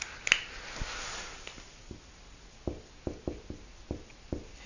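Dry-erase marker writing a word on a whiteboard: a faint run of light taps and short strokes, about ten in all, most of them packed together about three to four and a half seconds in.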